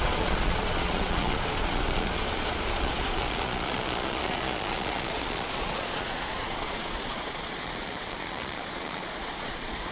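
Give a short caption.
Water pouring over a small concrete spillway and rushing out of a snow-covered culvert: a steady rushing that slowly gets quieter.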